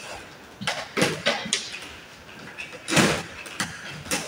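Short scrapes and knocks of insulated wires being pressed and pulled along plastic conduit by gloved hands, about half a dozen spread over a few seconds, the loudest about three seconds in.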